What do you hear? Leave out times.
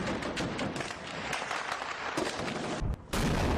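Loud machine-gun fire in bursts, broken by short pauses.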